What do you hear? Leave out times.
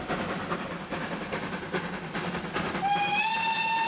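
Steam-hauled train approaching, its running noise and wheel clatter growing steadily louder.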